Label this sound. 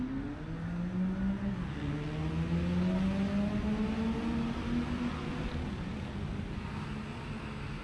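vehicle engine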